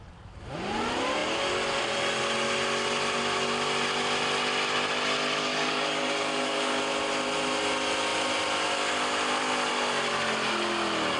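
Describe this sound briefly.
American V8 muscle car doing a burnout.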